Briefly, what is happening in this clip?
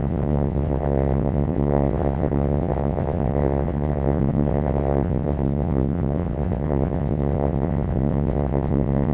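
Wind rushing over the microphone of a camera mounted on a moving rowing bike: a steady low rumble.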